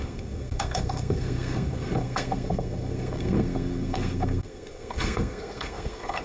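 Hex key turning screws that hold a metal top plate to a camera body, making scattered light metal clicks and small scrapes as the screws go into freshly installed helical thread inserts. A low steady hum runs underneath and stops about two-thirds of the way through.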